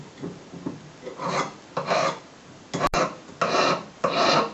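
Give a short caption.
Flat hand file rasping back and forth over a small brass part held in pliers against a wooden bench pin.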